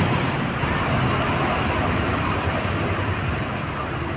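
Steady background noise: a rushing hiss with a low rumble, easing slightly toward the end.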